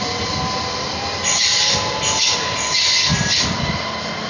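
Alstom Coradia Stream ('Pop') ETR 103 electric train pulling away, its traction motors giving a whine that rises steadily in pitch as it accelerates. A few short, loud hissing noises come between about one and three and a half seconds in.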